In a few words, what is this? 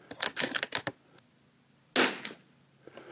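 rifle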